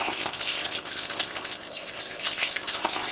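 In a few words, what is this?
pouring water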